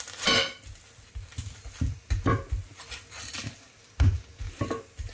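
Metal cooking utensil knocking and scraping on a dosa griddle while a masala dosa is folded: a few separate sharp clacks, the loudest about half a second in and another near the end.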